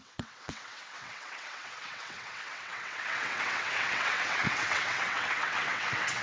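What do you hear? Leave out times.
Audience applause.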